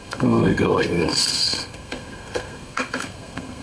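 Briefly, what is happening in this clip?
Irregular small clicks and taps of fingers handling laptop motherboards and working the side clips of a memory module (RAM stick), with a few sharper clicks standing out.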